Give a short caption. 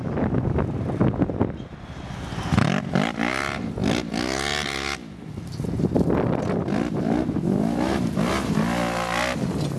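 Polaris RZR XP 1000's parallel-twin engine through an HMF dual full exhaust with quiet cores. It first runs and revs in place, the pitch climbing and falling.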